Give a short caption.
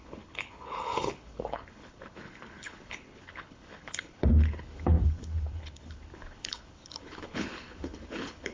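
Crunchy wafer biscuits being bitten and chewed close to the microphone, with scattered crackles.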